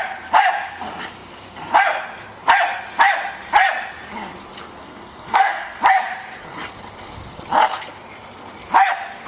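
Jack Russell terrier barking at a remote-controlled toy car: about a dozen sharp barks, some single and some in quick pairs, at irregular gaps.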